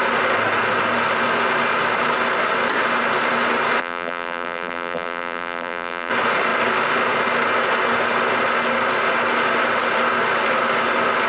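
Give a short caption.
Milling machine running steadily while its cutter mills a spline groove along an axle shaft held in an indexing head, the table moving under feed.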